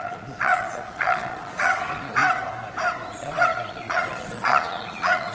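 Belgian Malinois barking steadily at a protection-training helper in a bite suit, about ten loud barks evenly spaced, a little under two a second. This is the dog guarding and barking at the helper rather than biting.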